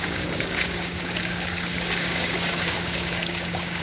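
Small waves lapping and splashing against a rocky shore, over a steady low hum.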